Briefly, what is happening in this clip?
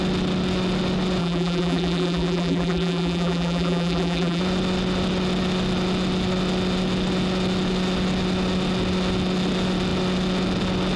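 Kawasaki Ninja 1000's inline-four engine running at a steady cruising speed: one constant drone that neither rises nor falls, over a steady rush of wind and road noise.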